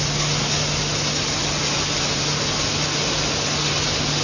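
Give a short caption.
Motherboard crushing and sorting line running: a steady din of motors, blower fans and conveyors.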